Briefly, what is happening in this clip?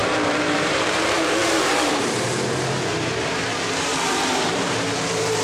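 Dirt late model race cars running on a clay oval, their V8 engines loud and steady, rising and falling in pitch again and again as the drivers get on and off the throttle.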